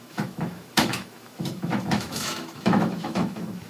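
A few sharp knocks and rattles from a closet door, heard from inside the shut closet. One knock comes near the start and another about a second in, with softer scuffling around the third second.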